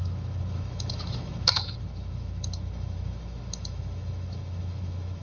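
A few scattered computer keyboard keystrokes, separate clicks with pauses between them, the loudest a little under two seconds in, over a low steady hum.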